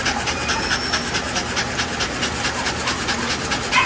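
Scottish Terrier panting steadily with its tongue out.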